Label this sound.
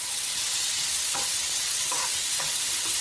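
frying pan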